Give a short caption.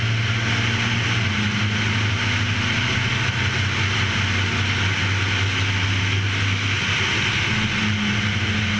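Race car's engine running hard at speed, with wind and road noise rushing over a roof-mounted camera. The engine note steps up and down several times with gear changes and slowing for corners.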